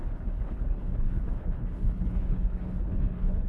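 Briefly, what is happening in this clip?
Car driving at highway speed: a steady low road-and-tyre rumble with a faint engine hum.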